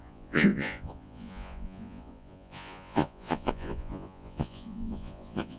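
A brief breath or short vocal noise, then a soft breath, then about six sharp clicks at irregular spacing over a couple of seconds.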